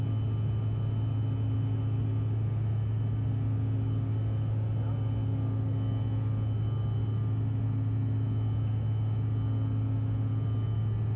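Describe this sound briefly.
Steady cabin noise of a Bombardier CRJ1000 regional jet climbing after takeoff, heard from a window seat. Its rear-mounted GE CF34 turbofans and the airflow make a loud, constant deep drone with a few faint steady tones above it.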